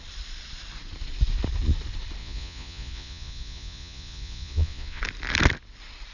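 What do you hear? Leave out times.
Water rushing and spraying off a wakeboard being towed across a boat's wake, with heavy wind and water buffeting on the camera's microphone.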